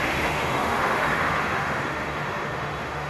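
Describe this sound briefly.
Road traffic beside a railway line, with vehicles swelling past and a passenger train running alongside.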